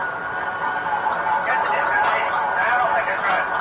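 Cockpit voice recorder playback: faint, thin-sounding voices of the flight crew, with a steady cockpit background noise under them, during the takeoff roll.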